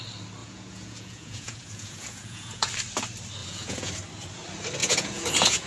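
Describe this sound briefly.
Scattered clicks, knocks and rustling from handling the interior engine cover of a Hyundai Coaster minibus as it is moved and lifted.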